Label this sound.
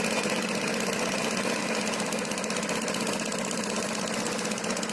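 power tiller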